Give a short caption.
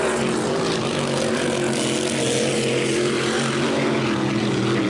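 Grand Prix hydroplane's supercharged Chevrolet V8 running hard at speed with a loud, steady engine note.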